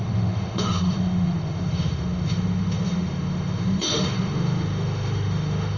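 A steady low hum with three sharp clicks: one about half a second in, a louder one about halfway through, and one near the end.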